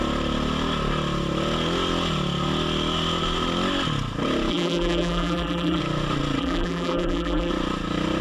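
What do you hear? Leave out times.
KTM 500 dirt bike's single-cylinder four-stroke engine pulling hard on a loose, rocky climb, its pitch rising and falling with the throttle.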